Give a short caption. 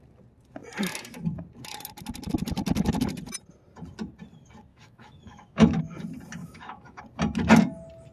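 Hand ratchet clicking in several quick runs while the rear shock absorber's mounting bolts are backed out, with sharp metallic clinks of wrenches against the bolt hardware between the runs.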